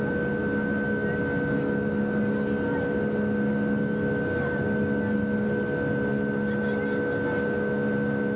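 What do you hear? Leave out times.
The CFM56-5B turbofan engines of an Airbus A321-211 at takeoff thrust, heard from inside the cabin during liftoff and the initial climb. It is a loud, steady roar with steady whining tones over it.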